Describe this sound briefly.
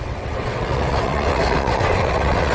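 Freight train of tank wagons rolling past close by: a steady rumble of wheels on rails that swells and eases as the wagons go by.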